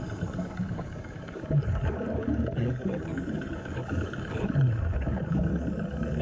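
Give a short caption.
Underwater sound of a compressor (hookah) diver breathing through an air hose: bubbling, crackling exhalations over a steady engine drone.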